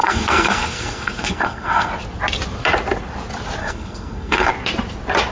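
Small metal food cans knocking and clinking as they are set down on a tile floor and stacked on top of one another: a run of short, irregular knocks, louder about half a second in, near the middle and again near the end.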